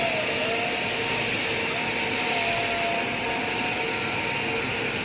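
Steady industrial machinery noise across a shipyard dock, a continuous hiss-like din with faint tones gliding up and down underneath.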